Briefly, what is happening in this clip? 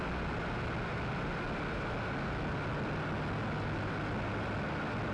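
WLtoys V222 toy quadcopter's small electric motors and propellers heard close up through its own onboard camera: a steady high whine over loud rushing noise.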